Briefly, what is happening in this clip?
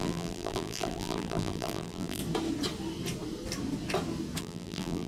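Close-up eating sounds: rice and curry being mixed and scooped on a plate, with wet chewing and many quick irregular smacks and clicks.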